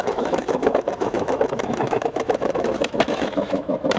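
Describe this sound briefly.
Skateboard wheels rolling over a tiled plaza, a steady rough rumble.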